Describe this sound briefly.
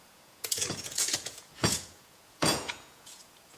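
Whole coffee beans clicking and clattering as they are scooped into a paper cup.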